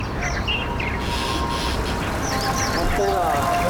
Ln., Sec., Longmi Rd., Bali Dist., New Taipei City - Birds singing
Birds singing, Traffic Sound
Binaural recordings, Sony PCM D50 +Soundman OKM II